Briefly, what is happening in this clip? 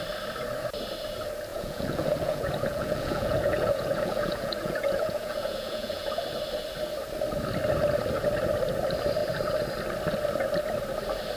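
Underwater sound of scuba breathing.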